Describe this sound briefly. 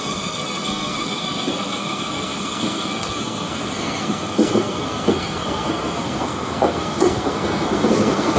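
Class 444 Siemens Desiro electric multiple unit pulling away. Its traction motors whine in tones that rise slowly as it gathers speed, and its wheels click sharply several times over the rails.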